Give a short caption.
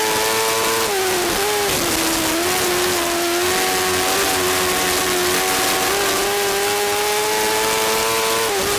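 A 1000cc micro sprint car's engine running hard as the car laps, heard close from the cockpit.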